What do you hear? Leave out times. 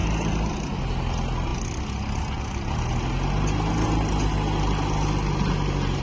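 JCB backhoe loader's diesel engine working under load as the front bucket pushes and lifts mud, its pitch dipping and climbing again several times.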